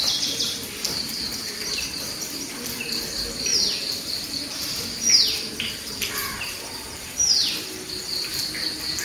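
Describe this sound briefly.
Outdoor birdsong.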